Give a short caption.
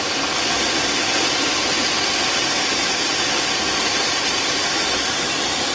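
Stainless variable-speed booster pump running flat out at its 1.4 kW limit, with water rushing through the pipework at high flow: a steady rushing hiss over the motor's hum. The pump is maxed out and cannot hold 3 bar at this flow.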